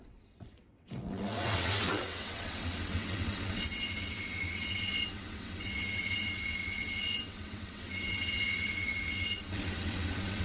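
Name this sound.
grinding machine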